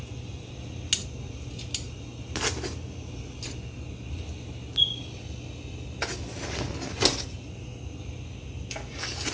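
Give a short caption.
Metal kitchen tongs clicking and clattering now and then against a gas stove's grate while turning a chapati over the flame, over a steady low hum.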